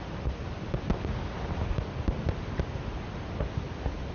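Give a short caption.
Fireworks display.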